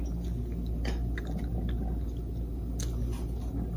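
A person chewing a mouthful of soft steamed bao bun with pork, with scattered small wet clicks of the mouth.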